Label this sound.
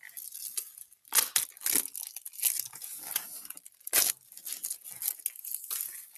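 plastic wrap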